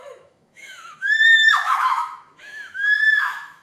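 A woman's high-pitched shrieking cries in a staged acting performance: a short cry at first, then two long held shrieks, the first of them the loudest.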